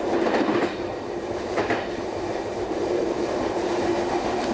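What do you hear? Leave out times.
Amtrak passenger train running along the track, heard from its rear car: a steady rumble of wheels on rail with a steady hum, and now and then a sharp click as the wheels cross rail joints and switches.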